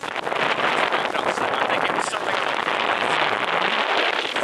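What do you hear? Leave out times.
Wind buffeting the microphone, with people talking under it.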